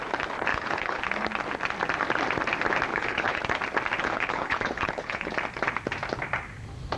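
Audience applauding, with dense clapping that dies away about six and a half seconds in, followed by a few last scattered claps.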